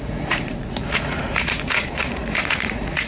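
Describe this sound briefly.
Moyu YS3 M ball-core 3x3 speed cube turned rapidly through a timed solve: a fast, irregular run of plastic clicks and clacks as the layers snap through turns.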